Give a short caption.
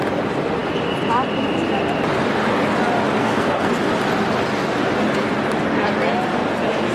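Busy railway station concourse ambience: a steady wash of crowd chatter and station noise.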